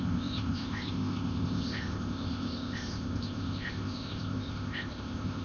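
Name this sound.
birds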